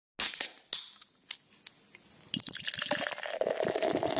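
A few sharp splashy clicks, then from about two and a half seconds in a steady pour of beer into a glass.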